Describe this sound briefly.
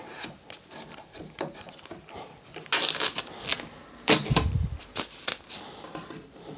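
Masking tape being peeled and pulled off a freshly glued wooden workbench edge with light rustles and small clicks.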